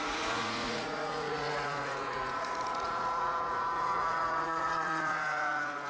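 Radio-controlled model jet aircraft flying past, its engine note drifting up and then down in pitch as it passes. The sound changes abruptly just under a second in.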